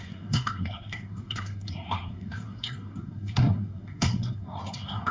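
Thick homemade yogurt being spooned out of its container into a blender jug: irregular wet plops and squishes with light clinks of the spoon, and a louder knock about three and a half seconds in.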